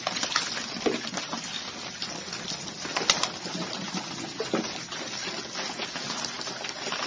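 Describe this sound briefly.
Black village pigs crowding a trough, chewing and slurping wet feed with low grunts, while a hose sprays water over them.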